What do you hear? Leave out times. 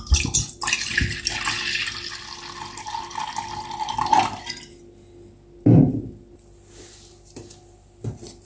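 White mulled wine poured from a glass bottle into a stainless steel saucepan.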